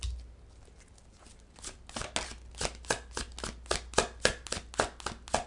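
Tarot cards being shuffled by hand: rapid crisp card slaps, about five a second, starting about two seconds in after a quieter stretch of handling.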